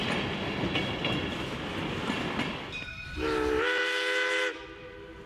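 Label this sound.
steam whistle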